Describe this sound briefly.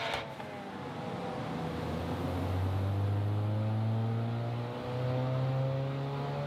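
A 2020 Ford Mustang's tuned 2.3-litre EcoBoost turbocharged four-cylinder, with a sports-cat downpipe and the stock exhaust, pulling at full throttle on a chassis dyno.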